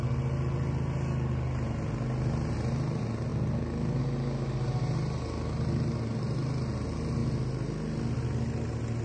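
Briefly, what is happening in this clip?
Lawn mower engine running steadily while cutting grass, its pitch wavering slightly with the load.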